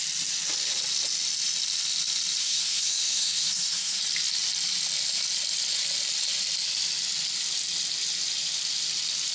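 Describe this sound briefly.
Kitchen tap running a steady stream of water onto raw chicken pieces in a plastic basin in a sink, a continuous splashing hiss.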